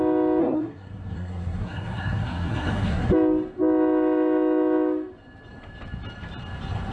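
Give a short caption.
The diesel engine of a 1943 GE 80-ton switcher locomotive drones steadily under power, with the locomotive's horn sounding four blasts, long, long, short, long: the standard grade-crossing signal.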